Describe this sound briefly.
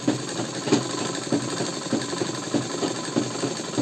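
Sewing machine running steadily and stitching a seam that joins a kali panel to a salwar, with a fast, even clatter of the needle.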